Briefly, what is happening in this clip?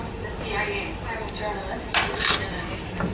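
A metal spoon clinking and scraping against a ceramic bowl a few times as a thick marinade is scooped out and spread onto raw chicken.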